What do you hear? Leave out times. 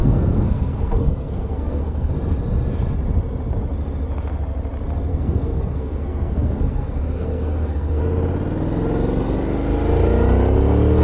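Honda Forza 750's 745 cc parallel-twin engine pulling away and accelerating at low speed, a low rumble.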